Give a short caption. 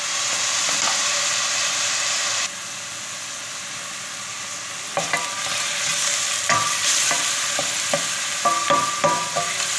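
Diced onions sizzling in olive oil in a stainless steel pot while being stirred with a wooden spoon, the spoon scraping and knocking against the pot in frequent short taps.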